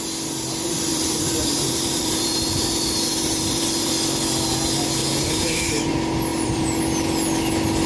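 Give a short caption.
Dental high-speed handpiece whining with a hiss of water spray as teeth are ground down for porcelain crowns, over a steady hum. The whine wavers in pitch and changes abruptly several times.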